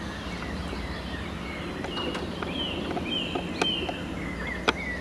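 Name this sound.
birds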